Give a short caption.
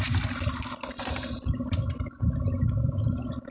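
Water splashing and sloshing at the side of a small wooden fishing boat, with irregular knocks and rubbing as fishing line is hauled in and handled on board.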